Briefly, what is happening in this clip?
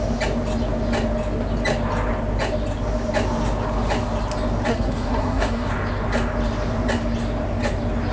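Potter's wheel motor running with a steady hum while a clay bowl is shaped on it, with a scatter of short, irregular clicks and squeaks throughout.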